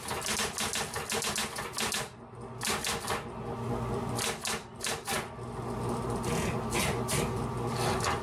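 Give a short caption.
1972 Smith Corona Coronet Automatic 12 electric typewriter: its motor hums steadily, with a few scattered clicks.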